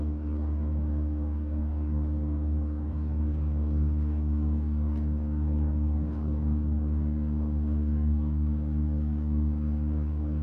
Jablanac-Rab, Ferry
Feery aproach harbour Jablanac
Ličko-Senjska županija, Hrvatska